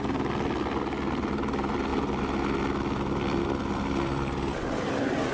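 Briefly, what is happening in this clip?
A light helicopter's rotors and turbine running, a loud steady beating drone.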